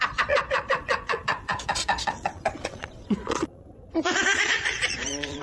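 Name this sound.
laughter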